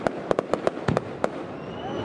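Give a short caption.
Fireworks display.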